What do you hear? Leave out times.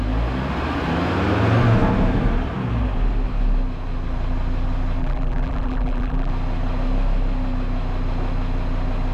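2018 Audi RS3's turbocharged 2.5-litre five-cylinder, fitted with an open-cone CTS 4-inch intake, idling steadily under the open bonnet.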